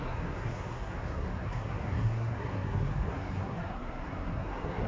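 Steady city road traffic: a low rumble of car and vehicle engines running along the street, swelling a little a couple of seconds in.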